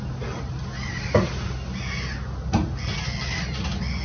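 Birds calling over a steady low hum: two short, loud calls that drop sharply in pitch, about a second and a half apart, with fainter higher calls between and after them.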